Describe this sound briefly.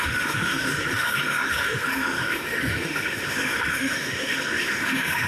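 Water draining from a stainless steel kitchen sink, swirling and gurgling down the plughole into the drain hose.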